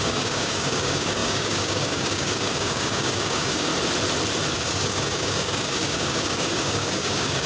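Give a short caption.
Heavy rain falling steadily on a paved street and parked cars, a continuous even hiss of rain that does not let up.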